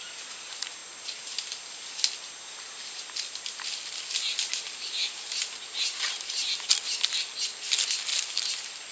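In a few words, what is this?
leaf litter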